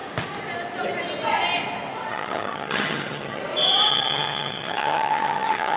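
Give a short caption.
Volleyball rally in a gym: sharp ball hits.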